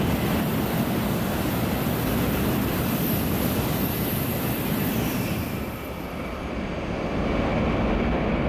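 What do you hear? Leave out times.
N700S (N700 Supreme) Shinkansen passing through the station at speed.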